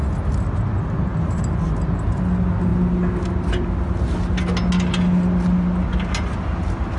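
Light metallic clinks and rattles as a hand works a fastener on the side skirt under a ride-on floor sweeper, checking the brush skirt rubbers. A steady low rumble runs underneath, with a steady low hum in the middle for about three seconds.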